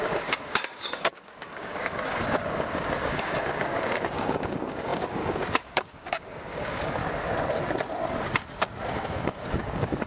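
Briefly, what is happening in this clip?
Skateboard wheels rolling on concrete.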